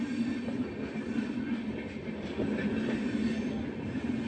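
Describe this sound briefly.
Indian Railways express train coaches rolling past close by, their wheels clattering over the rails.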